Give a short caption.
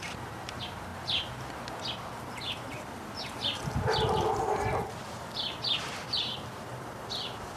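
Small birds chirping outdoors, with many short, high chirps at irregular intervals.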